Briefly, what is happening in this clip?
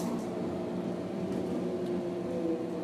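Running sound inside a modernised MTR M-train car.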